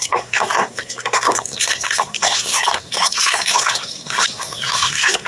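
A hand splashing and swishing in a plastic tub of soapy water: a quick, irregular run of slaps and splashes with dripping, starting about a third of half a second in.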